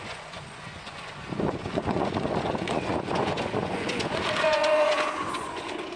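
Garden-scale model diesel train running along its track, a rumble with rail clicks that grows louder as it comes past, with a short held tone about four and a half seconds in.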